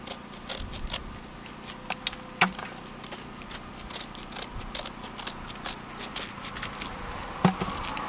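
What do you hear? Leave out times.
A small knife slicing and scraping the rind off a whole pineapple, a run of small crackling cuts with a few sharper knocks.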